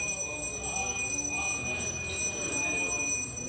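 A hand bell rung without a break, a steady high ringing, over voices chanting Vedic mantras during a homa fire ritual.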